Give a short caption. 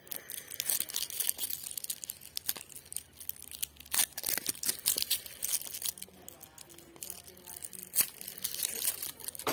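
Wrapper being torn and crinkled by hand as a packaged egg is opened, in many quick irregular crackles.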